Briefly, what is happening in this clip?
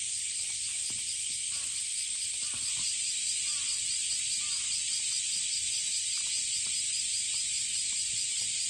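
A dense, steady chorus of summer cicadas, high-pitched and hissing.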